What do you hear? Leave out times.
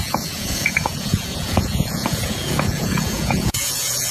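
Concrete paving blocks clinking together and being tapped with a hammer as they are set into sand.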